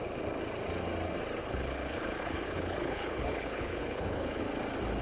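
Air ambulance helicopter running at full rotor speed as it lifts off the ground: a steady rotor and turbine noise with a continuous high whine.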